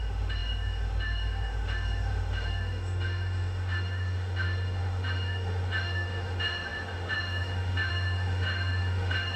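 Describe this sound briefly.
VIA Rail F40PH-2 diesel locomotive passing with its engine running in a steady low drone, while a bell rings in an even, repeating rhythm.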